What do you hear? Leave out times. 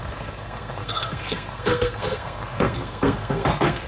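Beef sizzling steadily in a hot pan.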